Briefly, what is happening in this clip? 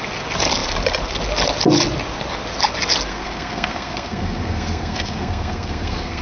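Knife carving a whole roast lamb: scattered crackles and scrapes as the blade cuts through the roasted skin and meat at the shoulder.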